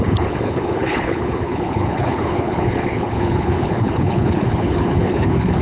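Hitachi diesel-electric locomotive of a departing passenger train running at a distance as it pulls slowly out, a steady low rumble with a steady hum.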